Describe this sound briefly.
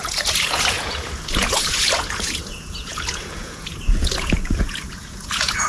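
A landed tarpon splashing and thrashing in shallow water at the bank, with irregular splashes and sloshing.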